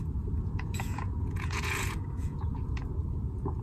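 Sipping juice through the straw of a Capri Sun pouch: three short slurps with the foil pouch crinkling and a few small clicks, over a steady low rumble.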